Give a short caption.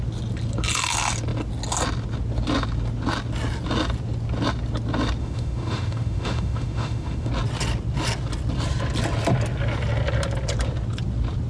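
Sun Chips being bitten and chewed close to the microphone: a few loud crunches, with softer crunchy chewing between them.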